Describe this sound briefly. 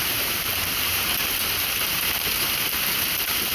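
Steady, even hiss-like background noise with a few faint ticks.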